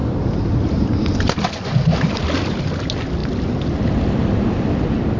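Wind rumbling on the microphone over flowing river water, with a sharp knock about one and a half seconds in, then a few small splashes and knocks as a chinook salmon is let go in the shallows.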